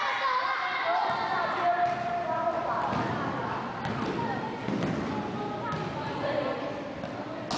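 Sound of a youth basketball game in a gym: children's voices calling out over dull thuds of the ball bouncing, with a sharp knock near the end.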